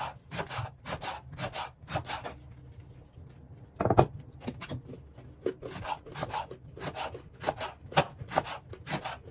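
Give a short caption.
Kitchen knife slicing leeks into thin rings on a wooden cutting board.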